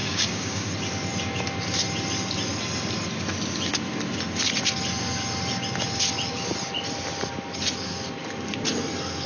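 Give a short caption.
Aerosol spray-paint can hissing in short bursts with pauses between them.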